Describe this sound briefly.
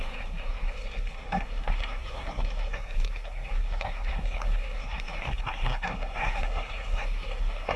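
Water sloshing and splashing close to the microphone as a paddled sprint kayak moves through a lake, with the splash of paddle strokes and a steady low rumble of water and wind.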